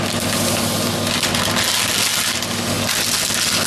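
Parchment paper crinkling faintly as it is folded and pressed into a sealed packet around a whole fish, in a few scattered rustles.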